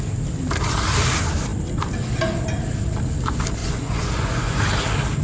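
Wet ash slabs squeezed and crumbled by hand in a basin of water: squelching and splashing in repeated bursts, with a couple of sharp clicks, over a steady low rumble.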